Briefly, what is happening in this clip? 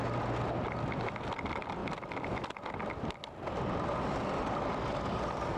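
Bicycle rolling along a paved path: continuous rumble and rattle with frequent knocks over bumps in the surface.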